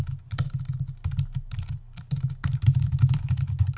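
Computer keyboard being typed on: quick runs of key clicks with short pauses between them as a title is entered.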